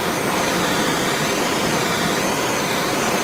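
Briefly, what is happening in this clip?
Small handheld gas torch burning with a faint, steady hiss as its flame heats the old vinyl dip-coated grips on a pair of pliers to soften them.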